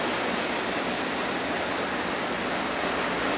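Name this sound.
noise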